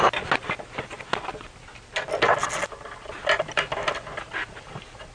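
Irregular clicks, knocks and scraping of hands and a screwdriver working on a Honda GX160 engine as its plastic air cleaner housing is taken off. The sharpest click comes about half a second in.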